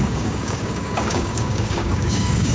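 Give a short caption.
Automated side-loader garbage truck's hydraulic arm gripping a wheeled recycling cart, lifting it and tipping it into the hopper, with the truck's engine running underneath. Several sharp knocks and clanks from the arm, cart and falling contents, over a thin steady whine.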